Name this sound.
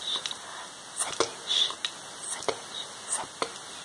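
whisper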